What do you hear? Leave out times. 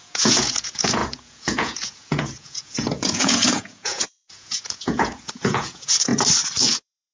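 Clatter and knocks of a knife and plastic cutting board being handled and used for chopping, in separate short bursts with dead silence between them.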